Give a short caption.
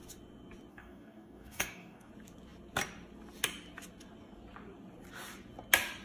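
About five sharp clicks and knocks, irregularly spaced, as the parts of an electric baby cradle swing are handled and fitted together.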